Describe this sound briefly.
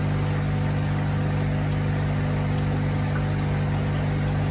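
Aquarium equipment running: a steady low electrical hum, as from an air pump or filter motor, with faint water bubbling over it.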